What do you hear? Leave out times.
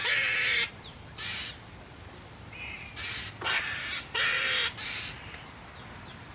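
Eastern gray squirrel giving alarm calls, a danger warning.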